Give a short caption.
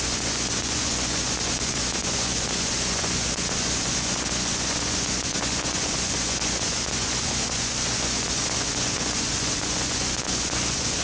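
Steady hiss with a low hum and scattered faint clicks and crackles: noise from a VHS tape transfer, with no distinct sound from the scene.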